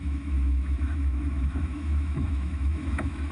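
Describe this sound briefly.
Low, gusting rumble of wind and water rushing past a sport boat sailing fast, with spray hissing along the hull and a few sharp knocks and splashes.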